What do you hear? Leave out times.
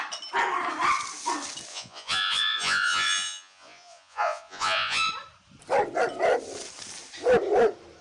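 Siberian husky puppies yipping and barking in many short, separate bursts, some higher and whiny.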